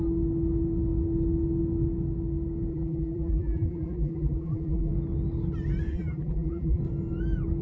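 Airbus A321 cabin noise while taxiing: a steady low rumble with one constant hum. Over it come a few short, wavering high-pitched cries, the clearest about six and seven and a half seconds in.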